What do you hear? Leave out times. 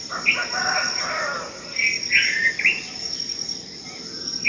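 A steady, high, pulsing cricket trill.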